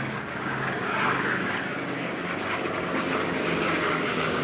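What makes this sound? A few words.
aircraft engine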